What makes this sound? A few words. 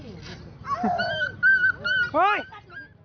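puppy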